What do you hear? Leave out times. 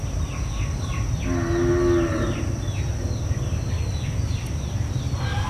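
Farm livestock calling.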